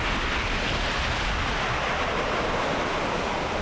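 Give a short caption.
Small ocean waves breaking and washing in over shallow sand, a steady rushing wash, with a low rumble of wind on the microphone.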